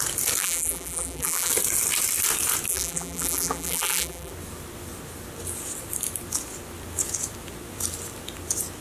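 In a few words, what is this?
plastic wrap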